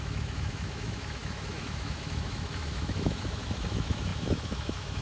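Pickup truck engine idling steadily, a low rumble, while it boosts the boat's dead battery through jumper cables.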